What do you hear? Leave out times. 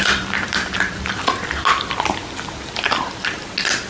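Jack Russell terrier chewing a hard bone-shaped dog treat.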